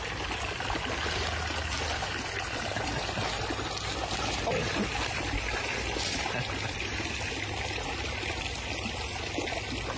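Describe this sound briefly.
Water trickling and pouring steadily.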